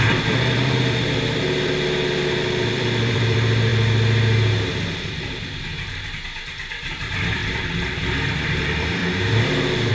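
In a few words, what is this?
V8 engine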